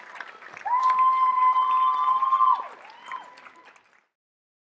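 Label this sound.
audience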